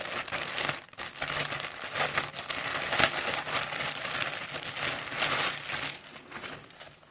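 Clear plastic clothing bag crinkling and rustling as it is handled and a T-shirt is pulled out of it; the crinkling dies away near the end.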